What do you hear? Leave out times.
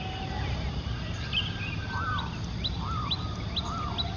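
Birds chirping and whistling in the early morning: many short, quick calls.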